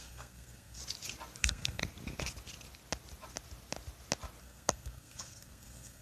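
Light, irregular taps and clicks, about a dozen sharp ones spread over three seconds or so, as small things are handled and moved on a wooden surface.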